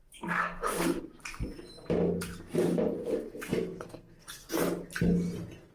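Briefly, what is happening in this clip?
Wet squelching of fingers mashing and mixing rice with oily mutton curry gravy on a plate.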